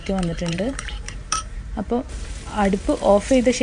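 A woman talking, with light clinks of a metal spoon against a bowl as curd is stirred.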